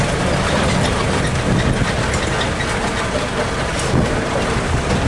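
Tour tram driving along a dirt track: a steady engine rumble mixed with road noise.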